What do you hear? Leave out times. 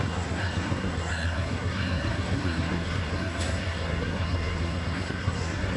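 Amtrak passenger train passing close by.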